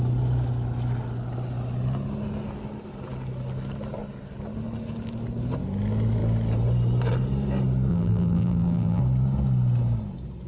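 Jeep Liberty KJ's engine running under load on an off-road climb, its pitch stepping up and down as it revs. It is loudest in the second half and drops away about ten seconds in.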